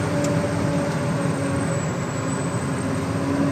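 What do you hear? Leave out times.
Concrete mixer truck's diesel engine running steadily under load with a faint high whine.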